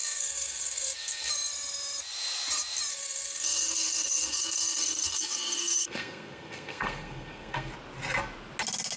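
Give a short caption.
Small handheld rotary grinding tool running with a high-pitched whine as it grinds weld out of the inside of a steel pedal bracket, stopping and starting briefly.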